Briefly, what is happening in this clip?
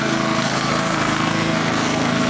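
A few sharp knocks and clicks.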